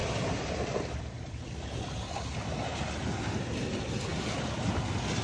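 Seaside wind buffeting the microphone over waves washing on the shore, a steady rumbling noise with no distinct events.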